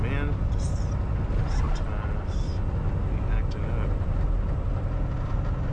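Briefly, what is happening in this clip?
Steady low drone of a Kenworth T680 semi truck's engine and road noise, heard from inside the cab while cruising at highway speed.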